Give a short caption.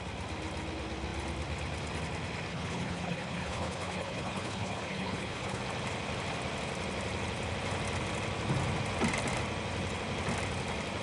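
Isuzu Cubic KC-LV380L bus's V8 diesel engine running while the bus drives, heard from inside the cabin, its note shifting as it pulls.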